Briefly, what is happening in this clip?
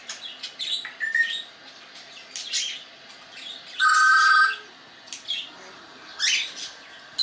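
African grey parrot making a string of varied sounds: short whistles, falling whistle glides, a quick run of short notes and many clicks, with pauses between them.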